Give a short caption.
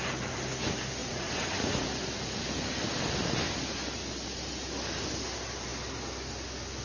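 Compressed air hissing steadily from an air line, blowing dust off a Tata Hitachi crawler drill rig, with a low steady machine hum underneath.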